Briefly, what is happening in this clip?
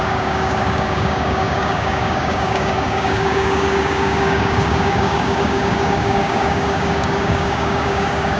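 PHA-20 diesel-electric locomotive number 8303 running as it rolls slowly closer, its engine noise steady.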